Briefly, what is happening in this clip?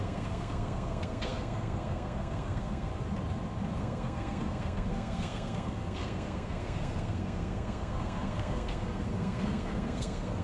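Electric bumper car driving around a dodgem rink: a steady low rumble with a faint wavering whine and a few sharp clicks.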